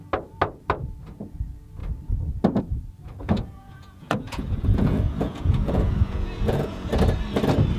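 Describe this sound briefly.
Footsteps in riding boots on dirt, a string of separate sharp steps.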